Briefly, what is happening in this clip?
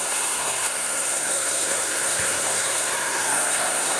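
Electric heat gun running steadily, its fan blowing hot air to shrink marine heat-shrink tubing over wire crimps.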